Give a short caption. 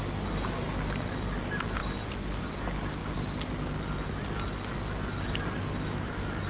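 Steady, high-pitched chorus of forest insects, with a few faint ticks and a low hum underneath.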